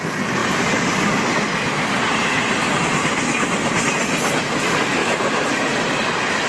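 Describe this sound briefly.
Florida East Coast Railway freight cars rolling past close by, their wheels running loudly on the rails.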